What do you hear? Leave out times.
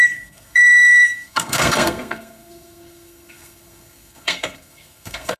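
Microwave oven finishing its cycle.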